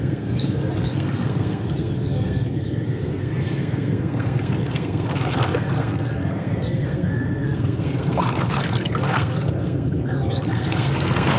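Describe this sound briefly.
Small sea waves lapping and washing over rounded shore stones, with a few brief surges of splashing over a steady low rumble.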